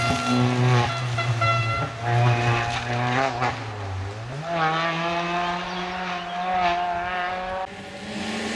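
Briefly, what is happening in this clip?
Peugeot 206 rally car driven hard on a tarmac stage: the engine revs climb and fall through quick gear changes and lifts for corners, across several passes of the car.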